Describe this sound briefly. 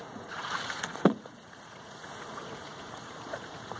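Water sloshing and splashing as puppies wade in a plastic kiddie pool, over a steady watery hiss, with scattered small ticks.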